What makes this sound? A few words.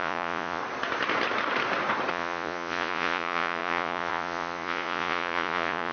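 fireworks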